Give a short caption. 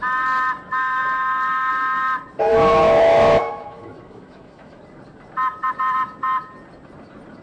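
Steam whistles.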